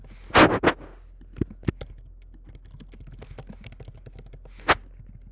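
Typing on a computer keyboard: scattered key clicks, with two much louder sharp clacks about half a second in and another near the end.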